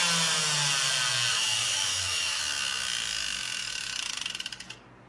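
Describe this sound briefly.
Craftsman router on a homemade CNC machine, cutting wood as its motor pitch falls steadily while it slows down.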